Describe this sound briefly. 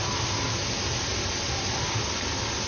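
Vegetarian burger patties frying in hot oil in a pan: a steady sizzle with a few faint pops.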